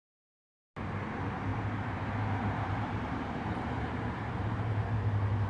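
Steady low rumble of a twin-engine jet airliner flying high overhead, starting abruptly about half a second in.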